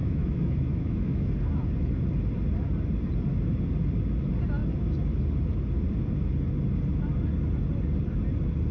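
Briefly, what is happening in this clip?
Steady cabin noise of a Boeing 737-900 airliner on approach, heard from a seat beside the wing: a deep, even rumble of the CFM56 turbofan engines and rushing airflow, with a faint steady high tone above it.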